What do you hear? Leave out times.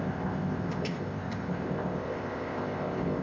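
A tram passes close by.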